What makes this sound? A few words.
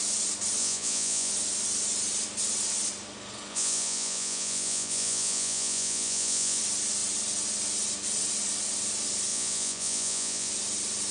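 paint sprayer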